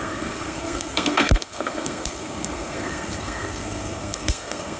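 Whole spices frying gently in coconut oil in an open pressure cooker, a soft steady sizzle. A few sharp knocks cut through it, the loudest about one and a half seconds in and another near the end.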